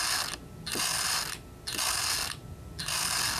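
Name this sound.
mechanical calculator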